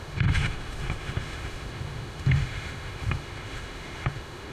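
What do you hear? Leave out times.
Handling noise from a spinning rod and reel while a small smallmouth bass is hooked and reeled in: a few sharp knocks and bumps against the chest-mounted camera.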